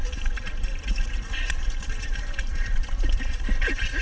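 Water poured from a bottle, splashing and trickling over a person's face and head, with a steady spatter of small drops.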